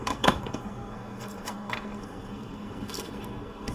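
A few scattered light clicks and taps, loudest in the first second, over a faint steady low hum.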